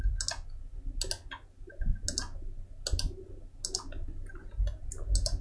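Computer mouse clicking: a string of faint, irregular clicks while right-clicking links and opening them in new browser tabs.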